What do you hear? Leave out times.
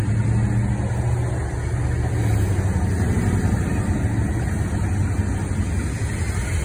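Steady road and engine noise inside a moving car's cabin.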